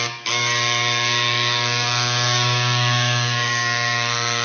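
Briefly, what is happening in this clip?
PEQD-200E dot peen marking machine engraving a metal plate, its stylus pin hammering so fast that it makes a continuous buzz.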